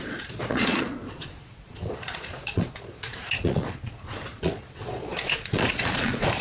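Footsteps crunching and scraping irregularly on loose rock and rubble.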